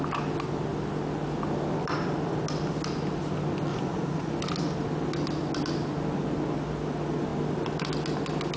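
Vintage Penguin 105D spinning reel being worked by hand: scattered sharp clicks from its crank and bail mechanism, then a fast run of rapid ticks near the end as the handle is turned.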